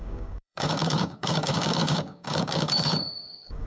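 Typewriter keys clattering in three quick runs, with a bell dinging briefly during the last run.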